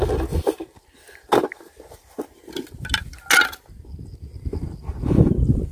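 Cut bamboo pieces knocking and clicking against each other and a plastic basin as they are handled, a few separate sharp clicks with the loudest about three seconds in. Low rumbling handling noise at the start and again near the end.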